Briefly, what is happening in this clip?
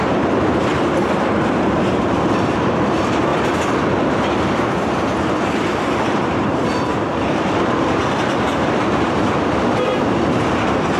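Loaded freight train of tank cars rolling past at close range, a steady loud rumble with the wheels clacking over the rail joints.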